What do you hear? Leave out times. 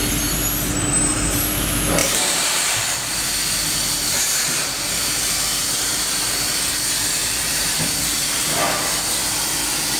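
CNC plasma cutting torch cutting steel plate.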